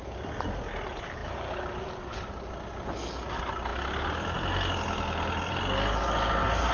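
Motor vehicle engine on a street, faint at first and growing louder through the second half, with a steady whine over a low rumble.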